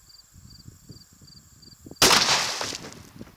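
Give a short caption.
A single rifle shot from a Savage Axis in .223.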